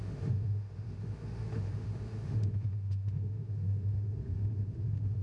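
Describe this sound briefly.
Cessna 210's flat-six engine and propeller drone heard from inside the cockpit.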